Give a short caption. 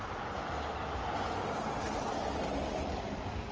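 Street traffic noise: a steady low rumble of road vehicles.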